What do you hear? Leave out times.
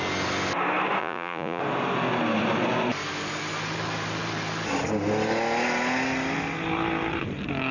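Race-prepared Hyundai Genesis Coupe's V6 engine at full throttle, revving up and dropping back over and over as it shifts gears through the corners. The sound jumps abruptly several times from one stretch of driving to another.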